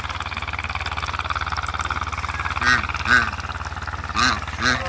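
African geese honking: five short, nasal honks in the second half, coming in quick succession.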